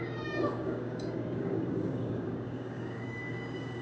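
A meow-like call that falls in pitch about a second long near the start, followed by a long, steady, whistle-like tone near the end that begins to slide down.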